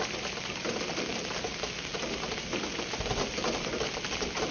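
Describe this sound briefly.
Steady rain falling, a dense, even patter of many small drops striking a surface.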